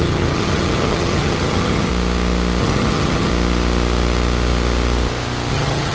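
Steady electrical hum with many overtones under a constant hiss: the noise of a transfer of footage that has no soundtrack. About five seconds in, the lowest part of the hum drops away and the level dips slightly.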